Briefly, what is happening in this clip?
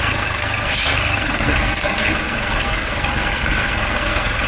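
Off-road 4x4 engine running at low revs.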